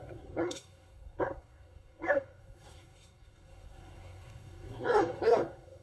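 Leonberger dogs barking in play: three single barks about a second apart, then two louder barks in quick succession near the end.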